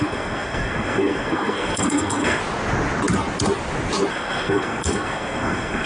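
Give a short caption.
Computer keyboard keys and mouse buttons clicking, a few at a time, in small irregular groups.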